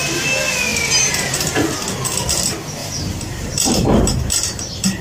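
Fabric being handled and positioned at a stopped sewing machine, with a few clicks and rustles about four seconds in. Over the first two seconds a faint drawn-out tone rises and then falls.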